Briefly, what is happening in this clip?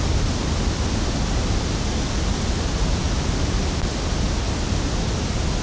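Steady pink-noise test signal hissing from a loudspeaker, used for a frequency-response measurement through a microphone.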